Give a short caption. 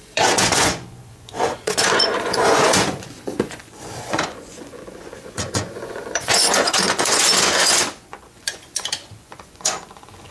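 Metal tools and transmission parts clinking and clattering on a workbench.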